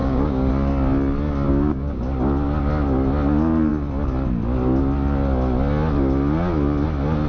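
Honda CRF250RX's 250 cc four-stroke single-cylinder engine running under load while the dirt bike is ridden along a trail. Its pitch rises and falls with the throttle, with brief drops about two and four seconds in.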